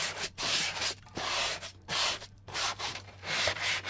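Sandpaper rubbed back and forth on a bare wood panel, about one and a half strokes a second, smoothing water-damaged wood to even out its colour before varnishing.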